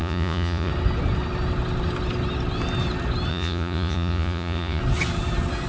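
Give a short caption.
Boat's outboard motor idling steadily under a low rumble of wind on the microphone.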